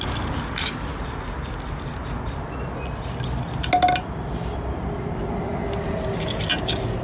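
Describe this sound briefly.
Small hand trowel scraping and scooping loose garden soil, with scattered light clicks and crunches as soil and grit are moved.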